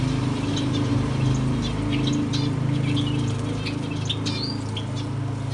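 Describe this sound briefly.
Aviary birds fluttering their wings, with many short ticks and chirps and a few brief high falling calls later on, over a steady low hum.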